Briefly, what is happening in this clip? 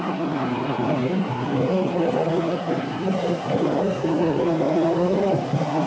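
Fukuoka City Subway 1000N series train running, heard from inside the car.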